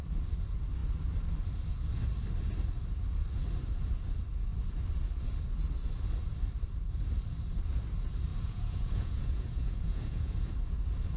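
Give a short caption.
Wind buffeting the microphone of a camera on a moving dirt bike, a steady low rumble over the dirt bike engines.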